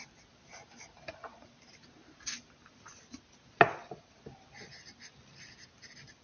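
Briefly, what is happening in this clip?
A graphite pencil shading on paper: faint, steady scratching in three long spells of back-and-forth strokes. After these come only sparse light scratches and taps.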